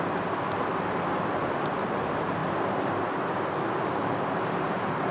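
Steady background hiss, with faint sharp clicks now and then, some in quick pairs.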